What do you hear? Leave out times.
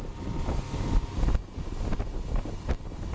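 Outboard motor of a speedboat running at speed, with heavy wind buffeting on the microphone and rushing water from the wake.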